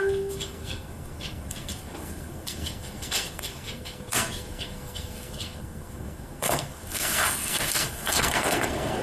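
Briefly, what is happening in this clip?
Desk handling sounds: scattered sharp clicks and knocks as scissors and drawing tools are put down on a paper-covered drawing board, with short spells of paper rustling and sliding.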